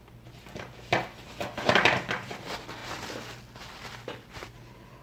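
Watercolour palette and paint tubes being handled and set down: a string of irregular knocks and clatter, busiest about one and a half seconds in, over a faint steady hum.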